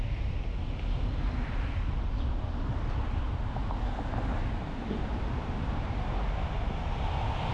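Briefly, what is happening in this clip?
A car driving on a road: a steady low rumble of tyres and engine, with wind buffeting the microphone.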